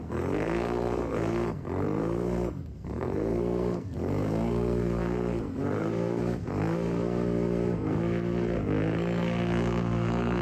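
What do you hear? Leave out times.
ATV engines revving hard and repeatedly in a mud race.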